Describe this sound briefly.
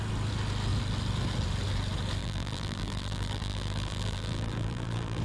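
Motorbike engine running steadily at low riding speed, heard from the bike itself as a low hum.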